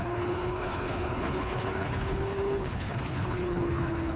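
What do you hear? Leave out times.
Onboard sound of a 1000cc superbike engine at speed on a race track.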